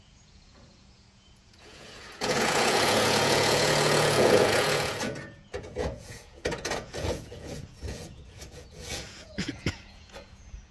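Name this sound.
drill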